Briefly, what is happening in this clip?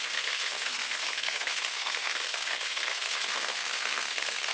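Water from an arching fountain jet splashing steadily down onto concrete paving, with a faint low hum underneath.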